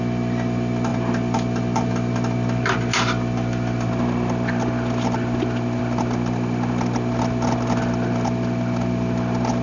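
Steady low electrical hum with a few faint sharp clicks, the clearest two close together about three seconds in.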